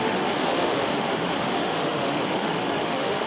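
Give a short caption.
River water flowing in a steady, continuous rush.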